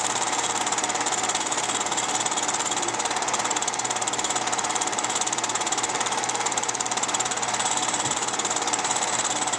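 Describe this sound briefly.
Film projector running, a steady mechanical clatter with a motor hum that does not change.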